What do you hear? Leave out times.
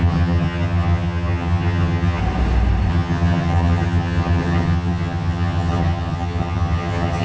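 2M62U two-section diesel locomotive with its two-stroke V12 diesel engines running as a freight train passes, a deep steady hum.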